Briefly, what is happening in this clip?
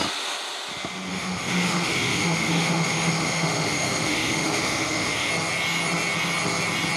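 Electric angle grinder running with a blue abrasive disc pressed against a steel knife blank, a steady grinding hiss over the motor's whine as the blade is ground to shape. The grinding dips briefly a few times.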